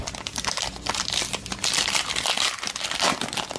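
Foil wrapper of a 2009 Upper Deck Series 1 baseball card pack being torn open and crinkled by hand: a run of dense crackling and rustling, with the sharpest rips about one and a half to three seconds in.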